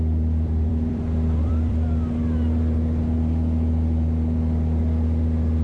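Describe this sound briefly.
Single-engine high-wing light airplane's piston engine and propeller running at full power through the takeoff roll and lift-off, heard from inside the cabin as a loud, steady drone.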